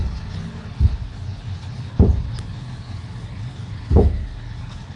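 Four heavy thumps of hand-printing Ajrak cloth, a carved wooden block struck by hand onto cloth laid on a padded table, spaced about one to two seconds apart, over a steady low hum.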